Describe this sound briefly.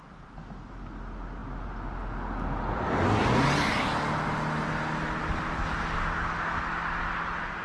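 Ford Escape SUV's four-cylinder petrol engine under hard acceleration.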